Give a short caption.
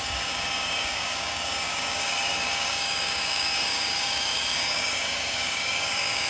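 Electric car polisher with a foam pad running against a car's paintwork, giving a steady whine.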